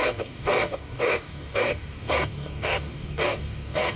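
Engine valve being hand-lapped against its seat in a Super Kama 12 HP single-cylinder diesel cylinder head with grinding compound, twisted back and forth with pliers. It makes a gritty scraping stroke about twice a second, grinding the valve and seat so they seal again.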